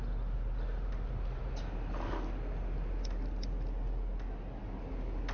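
Car traffic passing beside a moving bicycle, over a steady low rumble of ride noise, with several sharp clicks scattered through it.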